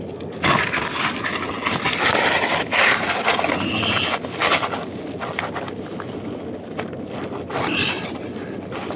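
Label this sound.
digging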